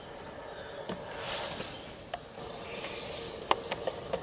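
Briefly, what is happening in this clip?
Outdoor ambience of birds and insects.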